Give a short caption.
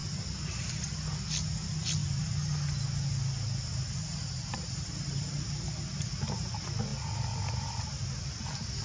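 Steady high-pitched drone of insects.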